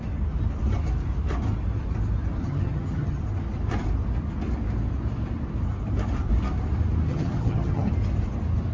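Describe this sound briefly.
Steady low rumble of a car driving on the road.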